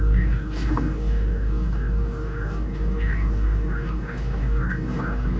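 A large flock of birds calling continuously, many overlapping calls at once, over the steady hum of the boat's motor running at trolling speed and a low rumble.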